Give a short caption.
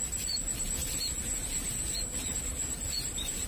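An insect keeps up a steady, high-pitched trill.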